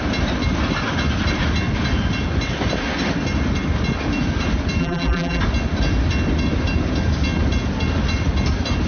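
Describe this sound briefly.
Freight train cars rolling steadily through a level crossing, a continuous low rumble with wheel clatter on the rails, and the crossing's warning bell ringing in quick, even strokes over it.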